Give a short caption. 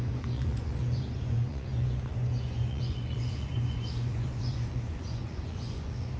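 Outdoor ambience.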